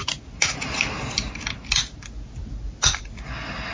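Small metal tools clicking and scraping on a folding knife's pivot screws during disassembly: about four sharp metallic clicks with smaller ticks and faint scraping between them.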